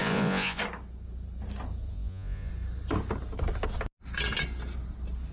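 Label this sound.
power tool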